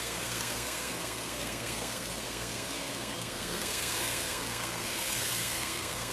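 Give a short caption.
Chicken pieces sizzling in ghee in a non-stick pot while they are stirred and turned with a slotted plastic spoon.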